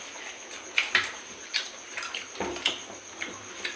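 Eating sounds from people eating roti by hand: irregular wet chewing and lip-smacking clicks, about two a second.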